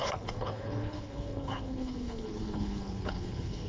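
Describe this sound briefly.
Motorcycle engines running, their pitch falling and rising as bikes pass, over a steady low rumble, with a few sharp clicks.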